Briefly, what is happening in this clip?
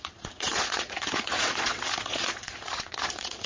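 Small clear plastic zip-lock bags of diamond-painting drills crinkling as they are handled and sorted: an irregular run of crackles and rustles.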